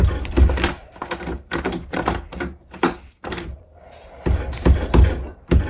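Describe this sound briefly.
An old wooden door being worked open by its knob: a run of knocks, rattles and thumps.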